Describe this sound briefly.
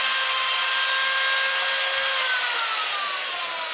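A rebuilt Ferm 125 angle grinder running at full speed with no disc fitted, its gearbox freshly packed with grease.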